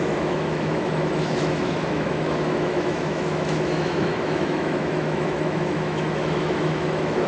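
Steady room tone of a large hall: an even hum with a low constant tone and hiss, with no distinct events.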